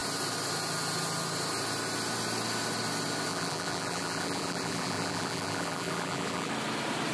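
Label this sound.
sawmill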